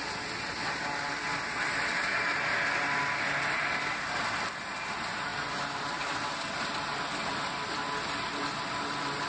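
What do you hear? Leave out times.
John Deere 2755 tractor's diesel engine running steadily under load, together with the PTO-driven forage harvester it pulls chopping dry stalks: a dense, continuous mechanical noise with a steady engine hum.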